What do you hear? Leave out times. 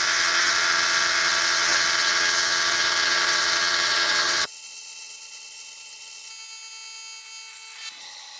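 AC TIG welding arc on aluminum.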